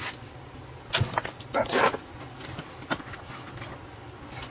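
Metal parts and tools clinking and clicking as they are handled, a few sharp strikes with the loudest about two seconds in, over a steady low hum.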